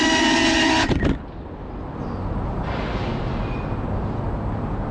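Motors and ducted propellers of a GEPRC CineLog35 cinewhoop, heard loud from its on-board camera. They whine steadily, then cut off with a couple of clicks about a second in as the quad lands and disarms. A steady low outdoor rumble follows.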